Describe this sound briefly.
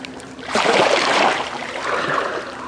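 Kayak paddle strokes.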